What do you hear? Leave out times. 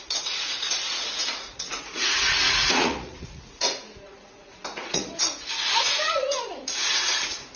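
A foot-stomp plastic ball-pitching toy in play: repeated stomps on its air pump pop plastic balls up, with knocks and clatter of plastic balls and a plastic bat on a hard floor. Children's voices come in now and then.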